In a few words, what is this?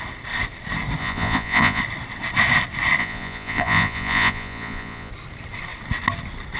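handling noise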